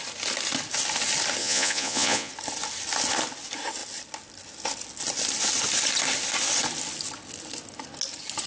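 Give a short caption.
A padded mailer envelope and the wrapping inside it being torn open and crumpled by hand: a long run of crinkling and tearing, with brief pauses.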